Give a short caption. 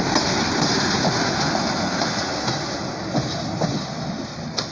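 A train passing close by on the rails.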